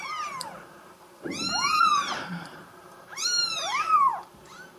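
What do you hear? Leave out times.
Very young Bengal kittens mewing.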